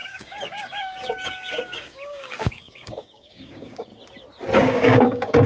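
Domestic poultry calling: a run of short rising-and-falling calls ending in one held note, with faint high peeping above them. About four and a half seconds in, loud rustling and knocking takes over.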